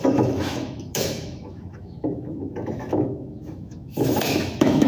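Steel reinforcing bar being bent by hand into a stirrup: a series of sharp clanks, about seven in all, each ringing briefly as the bar and bending tool knock together.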